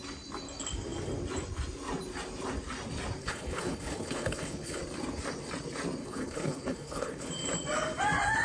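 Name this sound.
rooster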